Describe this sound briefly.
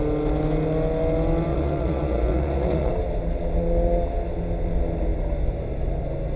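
Mazda Miata race car's four-cylinder engine heard from inside the cabin, its pitch climbing and dropping several times as it accelerates and slows for corners, over a heavy low rumble.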